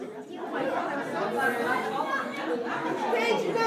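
Several people talking at once in a room: overlapping, indistinct conversation.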